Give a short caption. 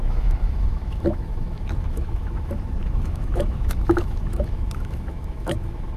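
Steady low wind rumble and water lapping against a kayak, with scattered small clicks and knocks while a fish is handled and unhooked.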